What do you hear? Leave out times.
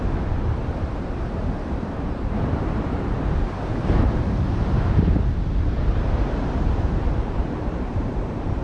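Surf breaking and washing up a sandy beach, with strong wind rumbling on the microphone. The noise swells a few times.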